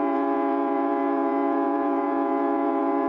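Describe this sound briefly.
Air-powered train horn fed from a home air compressor, sounding a multi-note chord in blasts.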